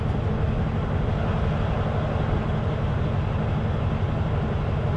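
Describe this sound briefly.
Semi-truck diesel engine idling steadily through its chrome vertical exhaust stacks, with several short sharp hisses of air.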